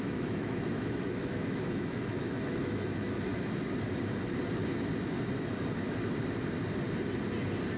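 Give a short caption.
Inside the cabin of a Boeing 737-800 on approach: the steady roar of its CFM56-7B jet engines and the airflow, with faint steady whines above it.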